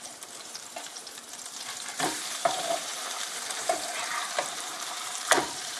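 Kingfish steaks sizzling as they shallow-fry in oil in a frying pan, the sizzle growing louder about one and a half seconds in. A metal spatula knocks and scrapes against the pan several times as the steaks are turned over, loudest near the end.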